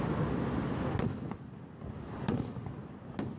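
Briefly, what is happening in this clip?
Fireworks display: aerial shells bursting in several sharp bangs.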